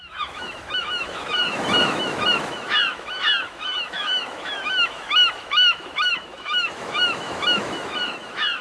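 Several gulls giving short, hooked cries over and over, several a second, over a soft rushing hiss that swells and fades twice.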